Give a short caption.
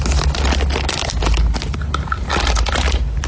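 Plastic packaging crinkling and tearing as it is handled and opened by hand, with many irregular rustles and small clicks.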